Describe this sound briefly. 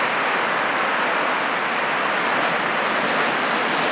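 Heavy swell waves breaking and crashing over sea rocks, a continuous wash of surf.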